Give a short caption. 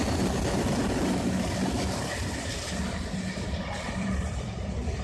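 Diesel freight locomotive approaching and passing.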